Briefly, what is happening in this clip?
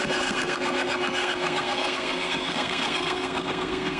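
A few knocks and rustles.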